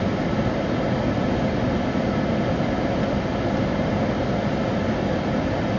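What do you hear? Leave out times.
Steady rumble and hiss of a stationary vehicle's engine running, with faint steady hum tones.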